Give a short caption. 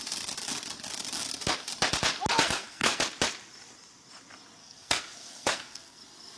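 Ground fountain firework hissing steadily as it sprays sparks.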